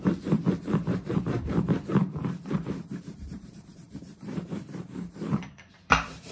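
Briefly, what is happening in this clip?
Small hand brayer rolled back and forth over an inked linocut block: a fast, repeated rubbing that breaks off abruptly a few times.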